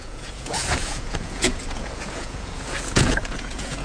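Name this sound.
handling noise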